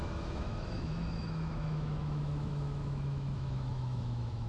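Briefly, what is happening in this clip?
Yamaha FJR 1300's inline-four engine pulling and easing off repeatedly, its note climbing and dropping back several times, heard onboard over a steady rush of wind and road noise.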